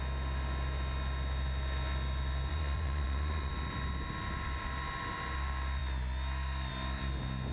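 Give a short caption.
Onboard sound of a 700-size electric RC helicopter in flight, its main rotor spinning at about 1800 rpm: a steady rotor drone with a high whine from the Kontronik Pyro 700 brushless motor and drivetrain.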